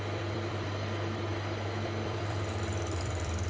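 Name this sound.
milling machine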